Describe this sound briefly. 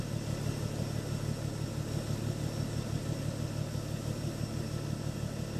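Steady engine drone, idling, with a fast even pulse in its low rumble and faint steady high-pitched whines above it.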